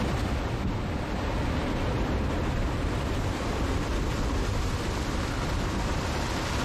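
Strong wind buffeting the microphone over the rush of breaking waves and foaming water along a sailboat's hull as it drives hard in about 30 knots of apparent wind. It is a steady, loud roar of wind and water.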